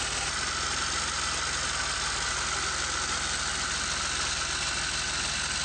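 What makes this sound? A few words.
car engine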